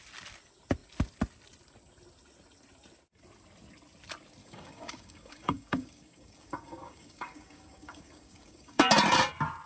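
Wooden paddle stirring corn in a large metal pot of steaming water: liquid sloshing, with a few sharp knocks of the paddle against the pot. About eight and a half seconds in, the metal lid clatters onto the pot and rings briefly.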